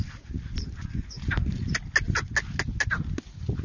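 A herd of goats moving about, with a quick run of short, sharp sounds through the middle.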